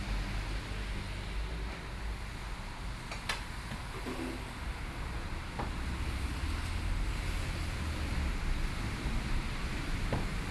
Zhongyang N. Rd., Beitou Dist. - Chat
Chat, Traffic Sound, Rainy days, Clammy cloudy, Binaural recordings, Zoom H4n+ Soundman OKM II